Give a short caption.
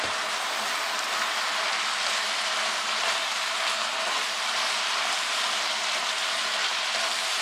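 Wild mustard greens frying in an electric hot pot, sizzling steadily, with a few light clicks.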